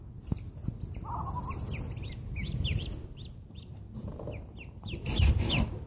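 Newly hatched ducklings peeping in the nest: many short, high peeps scattered throughout. A lower warbling call comes about a second in, and a louder rustling bump a little after five seconds.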